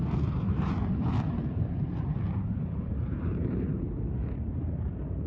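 F-35 fighter jet flying past and moving away: a loud, rumbling jet noise that crackles in the first second and a half, then loses its high end steadily as the jet recedes.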